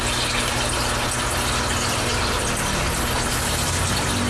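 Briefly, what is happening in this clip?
Steady low hum with a constant hiss, with no clear guitar notes.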